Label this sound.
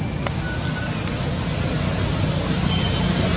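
traffic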